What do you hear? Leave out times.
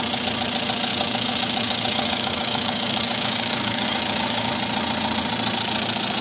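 Renault petrol engine, of the type fitted to the Super 5, R9, R11 and R19, idling steadily, heard up close in the engine bay.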